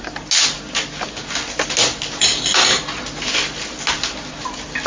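Short rustles and small knocks of a plastic-wrapped piece of ham being handled and unwrapped on a kitchen chopping board, with louder bursts about half a second, two seconds and three seconds in.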